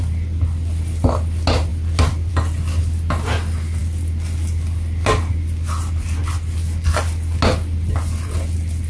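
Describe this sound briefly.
A hand mixing and kneading sticky yogurt-and-flour dough in a glass bowl.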